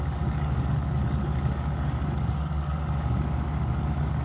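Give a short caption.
Terex TC75 compact excavator's diesel engine running steadily at low speed.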